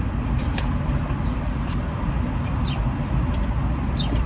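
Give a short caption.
Chewing and lip-smacking from people eating burritos: scattered short, wet clicks over a steady low rumble.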